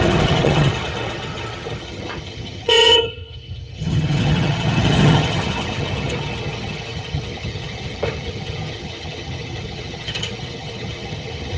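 A bus engine running as it pulls in, then a single short, loud honk of its horn about two and a half seconds in. After the honk the engine rumbles briefly and fades to a low steady background.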